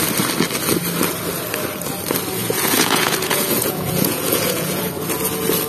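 Packaging being handled during an unboxing: rustling and crinkling with scattered small clicks, and a louder rustle about three seconds in.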